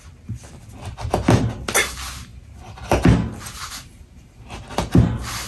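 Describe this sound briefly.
A CJRB Tigris cleaver-style folding knife cutting through a leather belt down onto a plywood board: a series of sharp knocks as the blade goes through the leather and meets the wood, with leather and glove rustling between them.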